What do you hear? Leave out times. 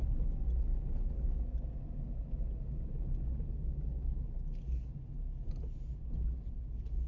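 Car interior while driving: a steady low rumble of engine and road, with scattered light rattles and knocks.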